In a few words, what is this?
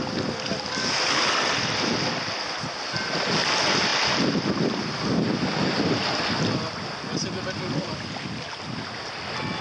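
wind and waves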